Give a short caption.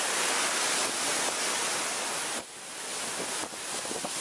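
Rough sea waves surging up and crashing against a stepped concrete sea wall.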